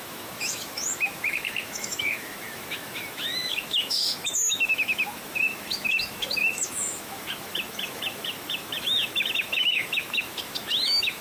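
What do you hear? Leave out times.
Small birds chirping and twittering in quick, high-pitched trills, almost without pause.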